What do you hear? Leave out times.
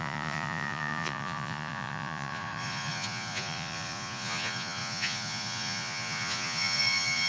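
Small diesel switcher locomotive running and moving off, with high steady squealing tones from the wheels on the rails.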